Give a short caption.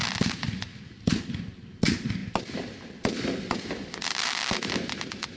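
A 500 g, 16-shot consumer fireworks cake firing.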